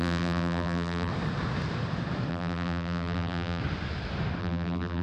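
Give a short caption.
Boeing 737-800's CFM56-7B turbofan engines spooling up for takeoff.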